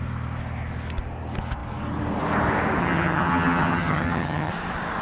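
Road traffic passing close by. One vehicle's engine hum fades away, then another vehicle swells past and recedes about two and a half to three and a half seconds in. A few light clicks come between a half and one and a half seconds in.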